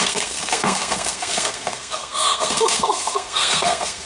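Crinkling and rustling of packaging, with many sharp crackles, as a cardboard shipping box is rummaged and a paper gift bag and snack packets are pulled out.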